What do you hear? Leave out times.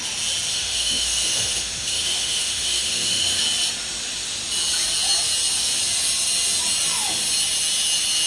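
Steady outdoor background noise.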